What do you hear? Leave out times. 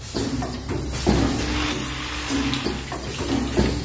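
Vibratory bowl feeder running with a steady hum, white caps rattling and clicking as they travel round its stainless-steel spiral track, over a constant hiss of machinery.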